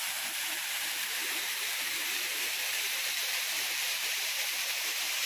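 Steady hiss and splash of water falling over a rock cascade in a garden waterfall.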